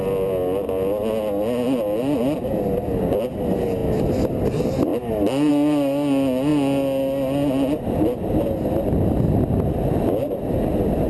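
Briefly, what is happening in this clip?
Dirt bike engine heard from the rider's helmet camera, revving up and down hard as the bike is ridden around a motocross track, its pitch rising and falling again and again through the laps.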